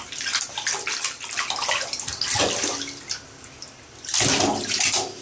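A Pembroke Welsh corgi puppy splashing and wading through shallow bathwater in a tub, in irregular splashes, the biggest about four seconds in.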